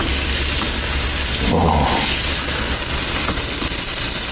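Filet mignon steaks sizzling on a hot cast iron grill plate on an induction cooktop, a steady hiss, with one short soft thud about two seconds in.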